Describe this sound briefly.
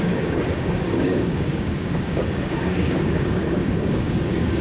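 Freight train cars rolling past.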